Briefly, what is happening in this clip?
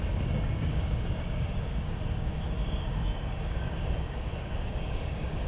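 BNSF freight train of covered hopper cars rolling past close by, a steady loud rumble of steel wheels on rail.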